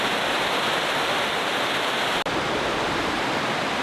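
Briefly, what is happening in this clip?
Steady rush of flowing water from a rocky river running over rapids.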